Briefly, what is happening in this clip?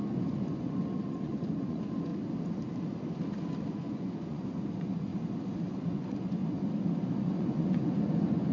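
Airbus A320 touching down and rolling out, heard from a cabin window seat behind the wing: a steady rumble of engines, airflow and wheels.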